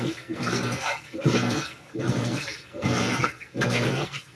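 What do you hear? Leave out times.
Whirlpool WTW4816 top-load washer in its rinse stage.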